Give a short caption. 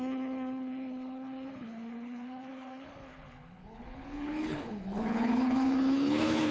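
Toyota Starlet rally car's 4A-GE 16-valve four-cylinder engine at high revs, its pitch falling and rising with the throttle and stepping through sequential gear changes.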